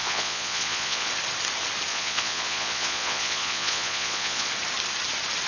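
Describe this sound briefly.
Steady rainfall.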